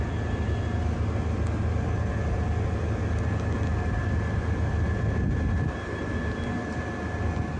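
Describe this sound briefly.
Fire truck's diesel engine running steadily, a low rumble with a thin steady high whine over it.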